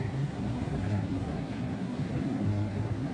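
Wind on the microphone, a steady low rumble, mixed with the wash of surf breaking along the beach below.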